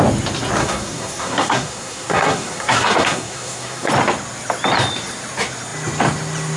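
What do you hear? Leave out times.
Footsteps and wooden knocks: an irregular series of thuds.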